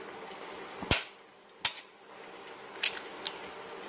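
Eggshells cracked against the rim of a frying pan: a few short, sharp cracks, the loudest a little over half a second in, over a faint steady hiss.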